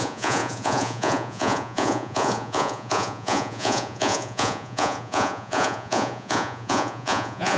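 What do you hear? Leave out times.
Hand hammer striking a hot 18-gauge brass disc held over a steel ball stake, raising it into a dome. A few lighter taps come first.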